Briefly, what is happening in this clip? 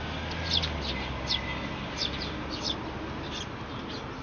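Eurasian tree sparrows chirping, many short chirps one after another.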